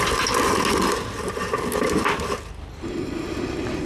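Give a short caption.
Dry brushwood and twigs snapped and crushed into a metal fire pit, in bursts of dense crackling and sharp cracks.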